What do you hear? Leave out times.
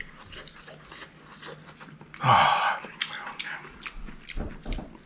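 Close-up chewing of a mouthful of spicy seafood noodles.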